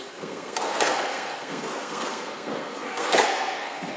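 Squash ball struck during a rally: two sharp knocks about two and a half seconds apart, each followed by echo in the enclosed court.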